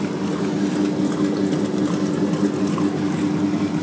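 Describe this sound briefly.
Maytag commercial top-load washer filling its tub for the soak: water pouring in under the closed lid.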